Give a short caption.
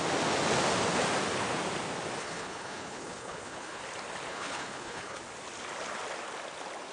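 Ocean surf.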